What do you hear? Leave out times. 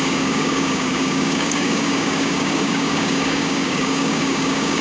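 JCB backhoe loader's diesel engine running steadily as its backhoe arm digs, a constant drone with small dips in pitch now and then.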